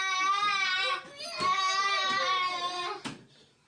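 A young child's high-pitched voice drawn out in two long, wavering held notes with a short break just after a second in, a sharp click following near the end.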